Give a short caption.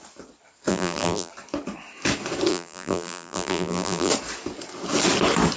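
A knife slitting packing tape on a cardboard box, with the box rustling and scraping in short bursts, and a dog whining at times.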